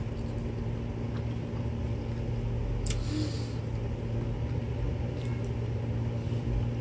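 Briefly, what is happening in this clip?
A woman chewing a mouthful of tortilla wrap.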